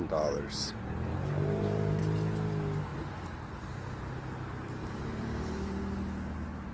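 A car engine passing by, its pitch rising and then falling, starting about half a second in. A second, fainter one follows past the middle.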